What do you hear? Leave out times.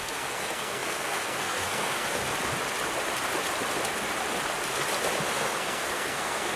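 Shallow rocky stream rushing steadily, with a springer spaniel splashing as it wades through the water.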